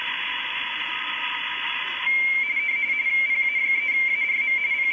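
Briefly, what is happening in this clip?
Amateur radio RTTY signal from an Icom IC-7100's speaker on the 40 m band: a station calling CQ, sent as a fast warbling two-tone teletype data signal.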